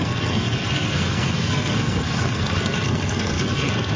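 Engines of many motorcycles running together as a large group rides slowly, heard from among the pack as a steady, continuous rumble.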